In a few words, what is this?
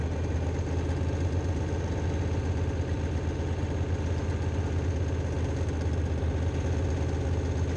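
car engine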